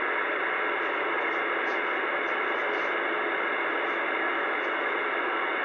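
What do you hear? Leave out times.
Steady hiss of static from a CB radio receiver tuned to AM channel 28, with no signal standing out of the noise.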